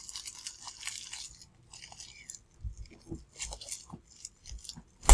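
Crinkling and tearing of a shipping package being pulled open by hand, in bouts, with one loud thump about five seconds in.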